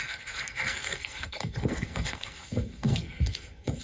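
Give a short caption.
Paper rustling as sticker-book pages are handled and flipped, with stickers peeled off their backing: short, scattered crinkles and taps.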